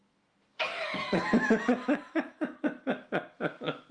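A woman laughing out loud: it breaks out about a second in and runs on as a string of short, evenly spaced 'ha' pulses, about four a second.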